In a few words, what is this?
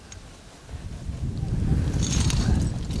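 carabiners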